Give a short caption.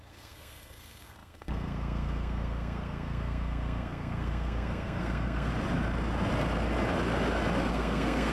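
Case wheel loader with a snow plow blade passing close by, its diesel engine running loud and steady.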